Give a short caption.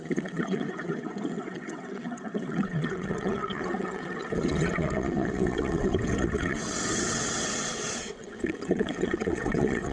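Scuba diver breathing through an open-circuit regulator underwater.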